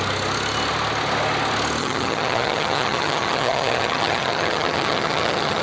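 Old farm tractor engine running steadily at low speed as the tractor drives past, with a low, even note.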